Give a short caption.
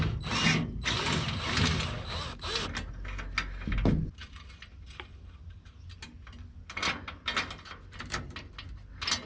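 Cordless drill-driver loosening the bolt of a solar panel's aluminium end clamp, so that a grounding washer can go under the panel frame.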